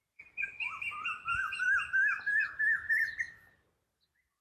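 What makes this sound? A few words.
bird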